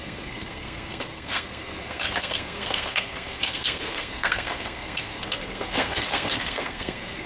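Hands working loose potting compost around young plants in plastic pots: a run of short rustles and scratchy crackles as soil is scooped, dropped in and firmed, busiest in the middle of the stretch.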